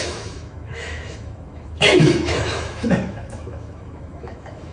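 Stifled laughter from a small group of people: a few short breathy snorts and giggles, the loudest about two seconds in.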